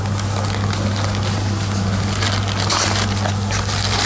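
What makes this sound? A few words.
plastic sheet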